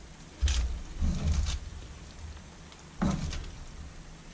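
A metal spoon knocking and scraping in a foil-lined baking tray as garlic butter is spooned over chicken: a sudden knock about a second in, a short clatter just after, and another knock about three seconds in.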